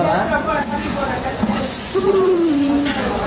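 People talking in the room, over a faint steady sizzle of onions and masala frying in a large pot as they are stirred.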